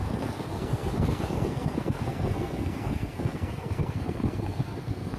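Atlantic Ocean surf breaking and washing over shoreline rocks in a continuous rushing wash, with gusty wind buffeting the microphone.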